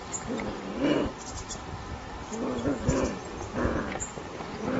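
Bennett's wallaby making short, low, throaty calls, four or five spread over a few seconds, with faint high chirps in the background.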